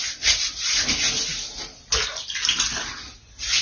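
Water splashing as hands scoop it and rub it over a bald scalp, wetting the head before lathering for a shave. It comes in three bursts: at the start, about two seconds in, and near the end.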